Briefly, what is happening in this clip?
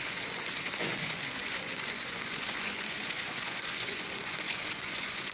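Chicken frying in a pan: a steady crackling sizzle.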